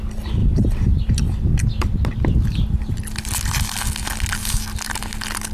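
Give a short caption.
Plastic snack wrapper crinkling and rustling in the hands, with scattered sharp clicks, around a puffed corn snack stick.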